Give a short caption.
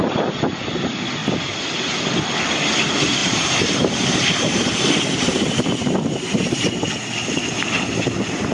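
ATR 72-500 turboprop approaching to land, its two Pratt & Whitney PW127 engines and six-bladed propellers giving a steady drone and whine.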